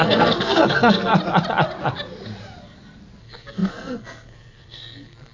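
People laughing, loudest and densest for about the first two seconds, then dying down to a few scattered chuckles.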